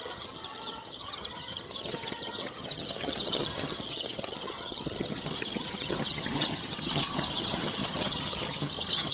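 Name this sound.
chicks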